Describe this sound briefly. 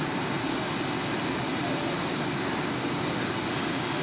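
Steady cabin noise inside a Boeing 757-200 in flight: the drone of its Rolls-Royce RB211-535E4B engines mixed with the rush of air along the fuselage.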